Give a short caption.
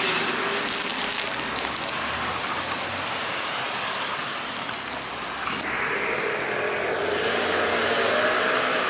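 Road traffic at a city intersection.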